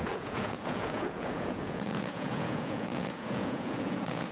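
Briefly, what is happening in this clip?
Daytime fireworks display.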